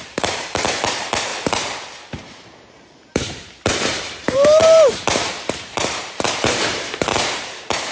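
Aerial fireworks firing in quick succession: a string of sharp bangs and cracks from shots and bursts overhead, with a short lull about two to three seconds in. About four and a half seconds in, a brief whistle rises slightly and then drops away.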